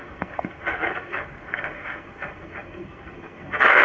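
Coiled heating-element wire being handled and stretched: faint metallic rustling and light clicks of the spring coil, then a louder scraping rattle of about half a second near the end.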